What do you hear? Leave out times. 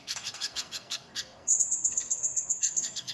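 Little spiderhunter singing a long, harsh chatter.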